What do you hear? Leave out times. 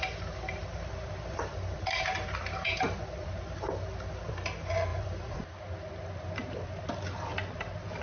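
Spatula knocking and scraping in a nonstick pot as pieces of goat trotters are stirred into frying masala.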